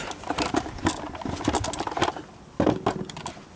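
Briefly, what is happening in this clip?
Handling noise from a video camera being picked up and repositioned by hand: rustling and a rapid clatter of small clicks and taps.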